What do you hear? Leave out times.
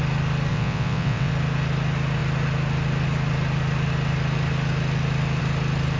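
Steady low hum that never changes in pitch or level, over a faint hiss.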